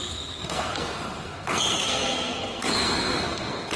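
Badminton rackets striking the shuttlecock in a fast doubles rally: a few sharp hits about a second apart, each echoing in a large indoor hall.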